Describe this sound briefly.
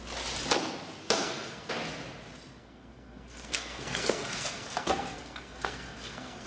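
Armored sword-and-shield sparring: rattan sword blows cracking against a shield and armor in irregular strikes, several in quick pairs, with armor clattering and footsteps between them, echoing in a large hall.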